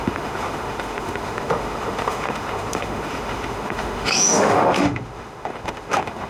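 Fridge door being shut, about four and a half seconds in: a short squeak rising in pitch, then a thud as it closes. Small clicks and handling sounds come before it.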